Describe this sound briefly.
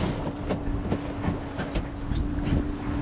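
Wind buffeting the microphone and water rushing past the hull of a sailing yacht beating to windward under a reefed mainsail in about 20 knots of wind. A steady low hum runs under it.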